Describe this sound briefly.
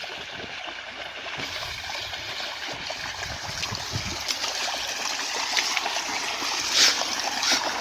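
Water in a small field ditch flowing and trickling steadily through a mesh net trap.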